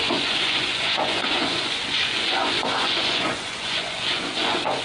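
Wooden spatula stirring coriander rice in a non-stick pan on low heat: a faint steady sizzle with a few soft scrapes and taps of the spatula against the pan.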